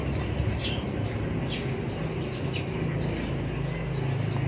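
Outdoor ambience: scattered short bird chirps over a steady low hum.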